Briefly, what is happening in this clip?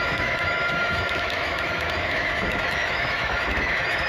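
OO gauge model train, a rake of Hornby Pullman coaches, running along the layout's track: a steady hum with many small clicks from the wheels rolling over rail joints.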